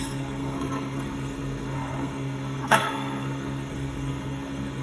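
Steady electrical hum from a switched-on ultrasonic welding machine. Light metallic clatter comes as parts of its tooling are handled, and one sharp knock about three seconds in as a part is set down.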